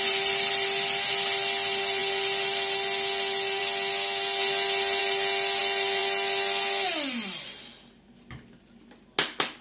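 Electric blade coffee grinder running steadily, grinding coffee beans with a motor whine and a gritty hiss. About six and a half seconds in it is switched off and the pitch falls as the blades spin down. A few short knocks follow near the end.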